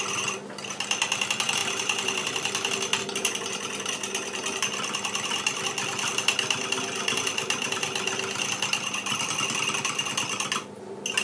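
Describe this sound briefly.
Metal spoon beating instant coffee, sugar and water rapidly against a small ceramic bowl, whipping it into dalgona coffee foam by hand: a fast, steady clicking rattle broken by a few brief pauses.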